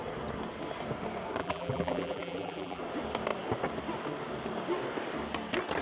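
Skateboard wheels rolling on concrete in a steady rumble, broken by several sharp clacks of the board popping and landing, and the board scraping on a concrete ledge.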